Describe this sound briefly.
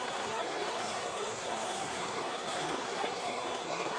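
Factory meatball line running: stainless wire-mesh conveyor belts and a spiral conveyor tower make a dense, steady rattle, with several steady machine hum tones over it.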